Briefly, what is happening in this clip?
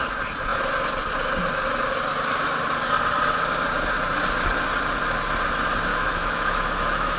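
Go-kart engine running steadily through a lap, heard from the kart's onboard camera, its note rising and falling slightly through the corners.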